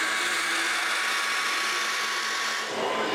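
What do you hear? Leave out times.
Electric cooling fans on single-seater racing cars running: a loud, steady motor whir and rush of air, with a few thin steady tones in it. The whir changes.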